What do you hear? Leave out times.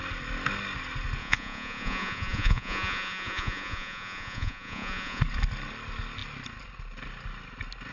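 Enduro dirt bike engine heard from on the bike.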